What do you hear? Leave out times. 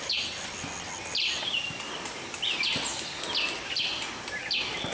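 Birds calling in forest.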